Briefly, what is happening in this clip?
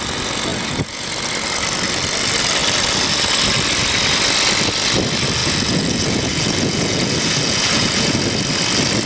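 Power drill running steadily, turning a long auger bit down into gravelly volcanic soil.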